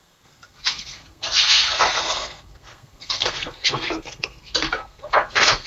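Paper sketchbook pages being turned and handled: a long rustling swish about one and a half seconds in, then a run of shorter rustles and flicks.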